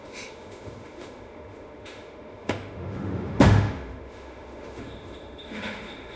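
Handling sounds on a Kyoritsu 3125 insulation tester: clicks as its rotary range selector is turned and knocks on its plastic case, with one louder, deeper thump a little after halfway. A faint steady high-pitched tone starts near the end.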